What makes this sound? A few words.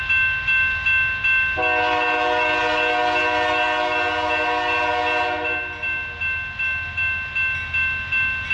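crossing bell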